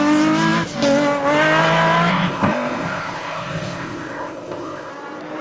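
Off-road rally car accelerating hard away down a dirt stage, its engine rising in pitch through the gears with several quick upshifts. Fading as it pulls into the distance.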